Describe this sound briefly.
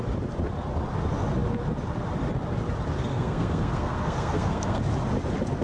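Vintage wooden Sóller tram running along its track, heard from on board: a steady rumble of wheels on the rails mixed with wind buffeting the microphone.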